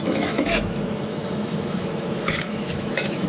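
Thin sheet-steel repair panels clinking and tapping against the van's floor as they are handled and fitted into place: a few sharp metallic knocks over a steady low hum.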